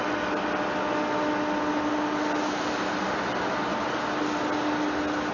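Zhengzhou Jiesheng C6031 heavy-duty floor lathe running steadily as it turns a large workpiece: a continuous machine hum with a constant low tone over dense workshop noise.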